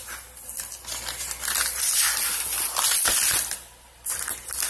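Cardboard box and foam packing insert being handled as a car amplifier is unpacked, rustling and scraping in uneven bursts. It is loudest about three seconds in, with a short lull just before four seconds.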